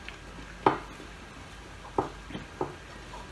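A handful of short, sharp clicks and taps of fingers and food against a ceramic plate as rice and dried fish are gathered up by hand, the loudest a little over half a second in.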